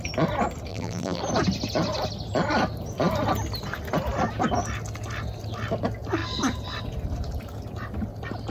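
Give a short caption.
Domestic ducks quacking and chattering in short calls, mixed with small taps and clicks.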